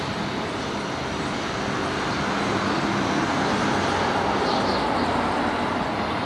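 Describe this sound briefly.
City street traffic on a busy avenue: a steady rumble of passing vehicles.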